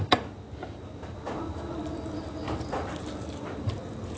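A glass bowl clinks down on the plate once just after the start. Then comes soft, wet squishing as a bare hand mixes rice with curry sauce.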